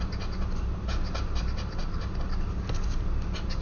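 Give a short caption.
Scratch-off lottery ticket being scratched with a disc-shaped scraper: a run of quick, irregular rasping strokes over the coating, with a steady low hum beneath.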